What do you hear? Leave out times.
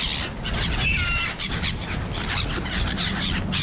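A flock of black-headed gulls squealing and calling as they flap around close by.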